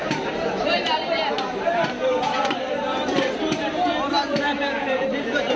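Voices chattering throughout, with a few irregular sharp knocks of a knife blade striking a wooden chopping block as fish is cut into fillets.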